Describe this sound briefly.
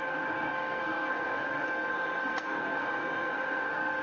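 Toolmex engine lathe running steadily, its geared drive giving a constant whine made of several steady tones. A few faint light clicks.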